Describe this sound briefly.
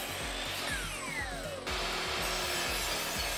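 Electric miter saw running and cutting through pine boards.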